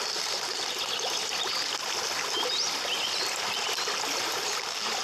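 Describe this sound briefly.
Shallow stream running over stones, a steady trickling rush, with short high chirps scattered through it.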